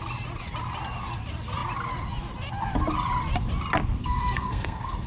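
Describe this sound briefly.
A dense, steady background chorus of short, repeated animal calls.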